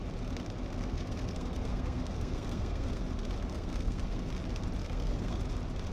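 Rain falling on a car's roof and windscreen, heard from inside the cabin over a steady low rumble of the car.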